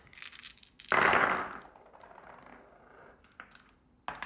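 A handful of dice thrown and clattering on a table, with a loud rattle about a second in, then a few separate clicks and a short clatter near the end.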